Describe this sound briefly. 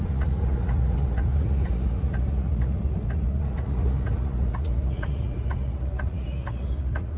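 Semi-truck cab: the diesel engine and road rumble running steadily.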